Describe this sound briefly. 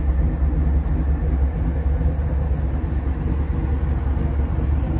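1951 Ford F1's turbocharged 383 small-block stroker V8 idling steadily, a low, even rumble through Sanderson headers and Flowmaster exhaust.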